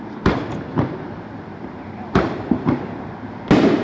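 Aerial fireworks shells bursting: a string of sharp bangs, the loudest near the end, with a rumbling echo between them.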